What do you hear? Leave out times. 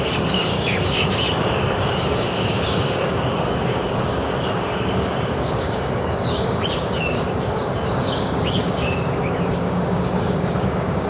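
Male Oriental magpie robin singing: a continuous run of varied short whistled notes and quick sweeps, over a steady background noise.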